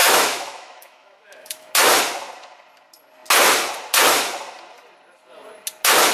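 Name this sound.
pistol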